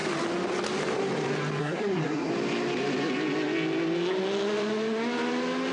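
Gibson GL458 4.5-litre V8 of a Vanwall Vandervell 680 Le Mans Hypercar at racing speed. The engine note dips briefly near the start, then rises steadily for several seconds as the car accelerates, and drops suddenly at an upshift right at the end.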